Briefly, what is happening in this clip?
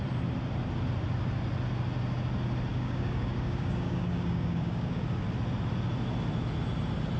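Diesel engines of a Liebherr R9350 mining excavator and a Komatsu 730E haul truck running in a steady low drone.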